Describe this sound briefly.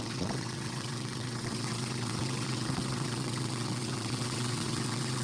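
Boat's engine running at a steady speed while under way, with an even rush of wind and water over it.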